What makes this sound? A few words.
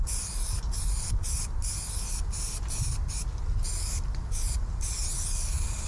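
spray can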